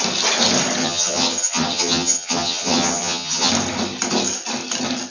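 Metal spatula stirring and scraping whole chickpeas through salt in a metal kadai to dry-roast them: a gritty, rattling hiss full of small clicks. It stops abruptly near the end.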